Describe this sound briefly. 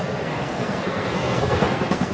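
Cars of an intermodal freight train, loaded with trailers and containers, rolling past. The sound is a loud, steady rumble of steel wheels on rail, with the clickety-clack of wheels crossing rail joints.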